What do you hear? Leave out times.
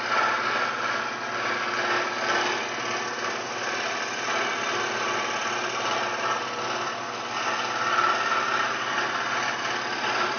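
WEN 3921 16-inch variable-speed scroll saw running, its blade cutting an interior cut through a thin wooden board: a steady motor hum under the blade's rasping strokes.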